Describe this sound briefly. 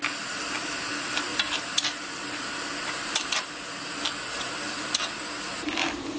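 A wooden spoon mixes seasoned ground beef in a glass bowl, with scattered clinks against the glass.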